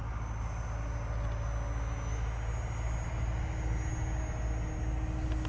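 Small electric RC plane, a Dancing Wings Hobby Savage Bobber running on a 2S battery, flying overhead: a steady drone from its motor and propeller, with a low wind rumble on the microphone underneath.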